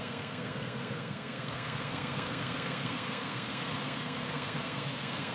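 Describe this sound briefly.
Tomahawk ribeye sizzling as it is seared over the open flame broiler of a pellet grill, with fat flaring up into flames, over a steady rush from the running grill.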